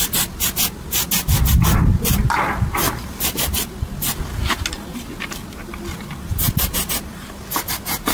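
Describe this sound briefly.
Aerosol spray-paint can hissing onto a clay pot, with one longer spray burst late on, among rubbing, scraping and clicking handling noises from the can, hands and paper.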